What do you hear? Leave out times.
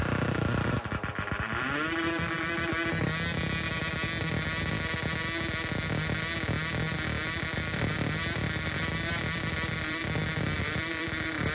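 Gordon Cornell Dynamic 060 diesel model aero engine running on a test stand, swinging an 8x3 propeller.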